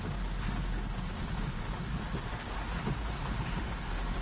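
Heavy rain hammering on a car's roof and windscreen, heard inside the cabin, over a steady low rumble of the car driving through the storm.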